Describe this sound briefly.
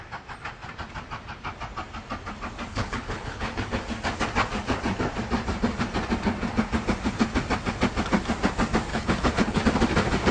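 Steam train running along the line, its wheels clattering quickly and evenly over the rail joints.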